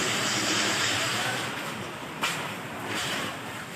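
Storm wind blowing in a steady rush of noise that eases towards the end, with one sharp knock about two and a half seconds in.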